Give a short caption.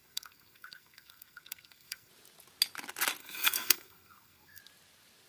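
Irregular metal clatter and splashing as boiled crabs are ladled out of a cast-iron kadai of hot water onto a metal plate.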